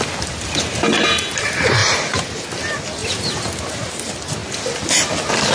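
Steel cookware clinking and knocking a few times as a steel plate and a cooking pot are handled over a wood fire, one clink briefly ringing about a second in.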